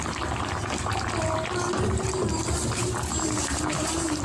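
Chicken and pineapple stew in an evaporated-milk sauce simmering uncovered in a pan, bubbling and popping with many small pops, while a wooden spatula stirs through it.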